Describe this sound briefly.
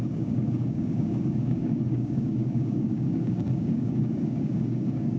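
Steady jet airliner cabin noise in flight: engine and airflow drone heard from inside the cabin, deep and unchanging.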